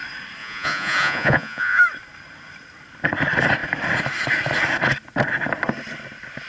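Off-road race vehicle engine revving in loud surges, about half a second in and again for a few seconds from the middle, with wind on the microphone.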